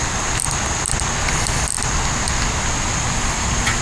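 Star drag of a baitcasting reel being turned to loosen it against a hooked fish, giving a few faint, irregular ticks over a steady low rumble.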